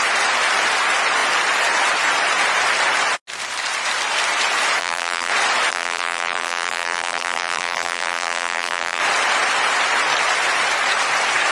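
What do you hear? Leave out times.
Large audience applauding, a steady dense clatter of many hands.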